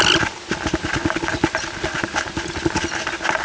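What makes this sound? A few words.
footsteps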